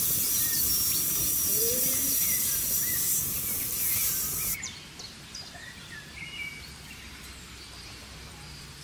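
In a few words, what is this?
pressure cooker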